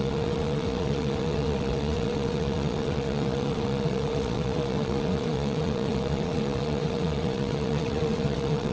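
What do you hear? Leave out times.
Cabin noise of an Embraer 175 jet taxiing, its twin turbofan engines near idle.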